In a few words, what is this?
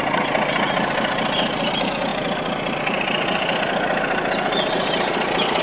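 diesel locomotive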